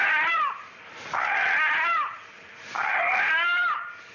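A rooster crying out over and over, about three loud cries of roughly a second each, evenly spaced, with a fourth starting near the end. Each cry bends up and then falls away, and it is heard as the rooster saying the name of God, 'Allah'.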